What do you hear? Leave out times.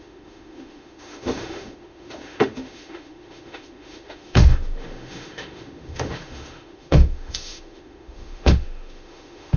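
Sealed boxes of trading cards being set down on a table: a couple of light knocks and rustles.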